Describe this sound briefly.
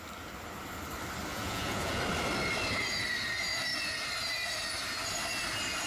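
A train passing close by on the rails.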